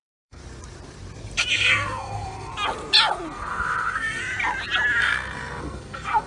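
Lion cubs mewing after a moment of silence: a series of high calls that slide down in pitch, with a longer wavering call about halfway, over a low steady rumble.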